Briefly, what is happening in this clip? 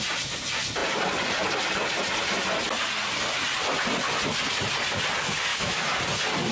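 High-pressure water jet from a hot-water pressure-washer lance hissing steadily as it blasts the wheels, tyres and chassis of a truck.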